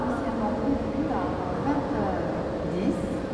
Gare Thiers, Nice, France - Train arriving
Location: Platform 1
Direction: facing North West
Recorder: ZOOM H1